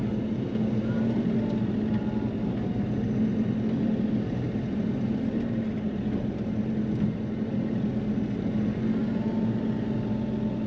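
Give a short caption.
Bobcat E42 mini excavator's diesel engine running steadily as the arm and bucket work, heard from inside the cab as a steady drone.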